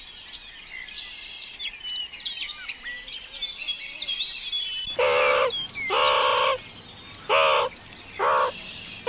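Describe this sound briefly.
Small birds chirping and singing.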